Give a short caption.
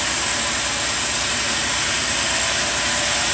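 Steady machinery noise with a strong hiss, unchanging throughout and with no distinct strikes or cuts.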